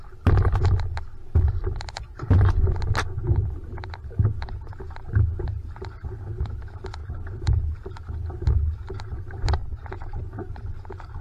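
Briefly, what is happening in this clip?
Single outrigger canoe (va'a) paddled at a steady stroke rate.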